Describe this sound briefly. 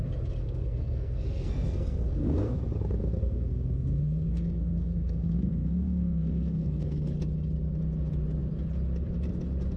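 Off-road 4x4 driving a rough dirt trail, heard from inside the cabin.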